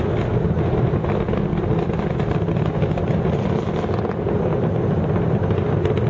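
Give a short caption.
Space Shuttle launch roar from the solid rocket boosters and main engines.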